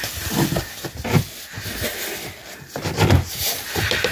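Knocks and clicks of plastic door-sill trim being handled and pressed against the sill, with two sharper knocks near the end.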